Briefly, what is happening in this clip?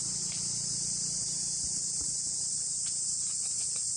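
Steady high-pitched chorus of insects in a forest.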